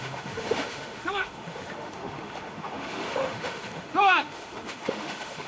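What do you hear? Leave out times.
Water splashing and sloshing around a car that has been driven into a lake.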